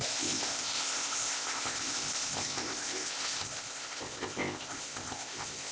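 Flour-coated chicken pieces deep-frying in hot oil in a pan: a steady sizzle with fine crackling.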